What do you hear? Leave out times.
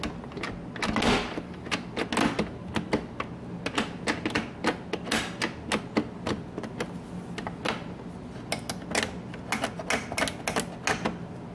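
Irregular sharp plastic clicks and taps from the push buttons of a Bosch dishwasher control panel as a toothpick picks food build-up out of the gaps around the sticking buttons. They come in bursts with pauses between.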